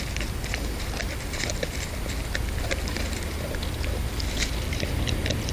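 A dog chewing a meat treat, faint, with scattered small crunching clicks and one sharper crunch about a second in.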